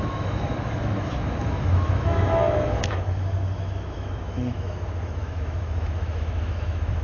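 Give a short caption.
NJ Transit commuter train rolling past and away, its cab car last, as a steady low rumble.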